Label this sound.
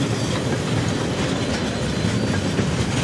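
train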